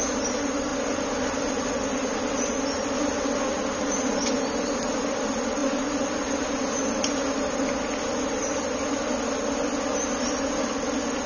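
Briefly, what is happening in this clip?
A colony of honey bees humming steadily over an opened box hive, with a constant high-pitched insect whine behind the hum and a few faint clicks.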